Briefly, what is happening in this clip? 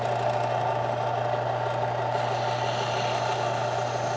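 Belt sander running steadily while the leather edge of an axe sheath is sanded flush and bevelled against the belt. A higher hiss comes and goes over the steady motor hum as the leather is worked.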